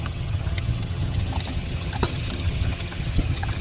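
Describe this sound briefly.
Glowing wood embers crackling, with scattered sharp pops over a steady hiss, on top of a constant low rumble.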